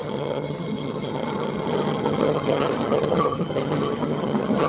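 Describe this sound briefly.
Öresundståg electric multiple unit running slowly through the curved station track, its wheels squealing in high, wavering tones that come and go over the rumble of the wheels on the rails, with a few clacks over rail joints.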